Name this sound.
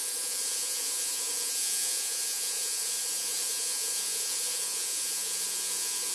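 angle grinder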